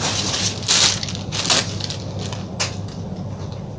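Rustling and handling noise from a person getting up and moving off, with a knock about a second in and short sharp clicks a little later and again near three seconds.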